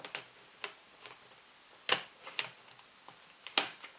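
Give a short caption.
Cardboard product box being opened by hand.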